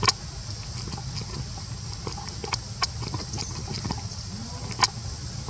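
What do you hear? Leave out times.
Outdoor ambience: a steady high hiss over a low rumble.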